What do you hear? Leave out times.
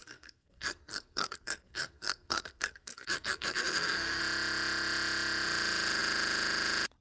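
A man making a rapid sputtering mouth noise, pulses that speed up and run together.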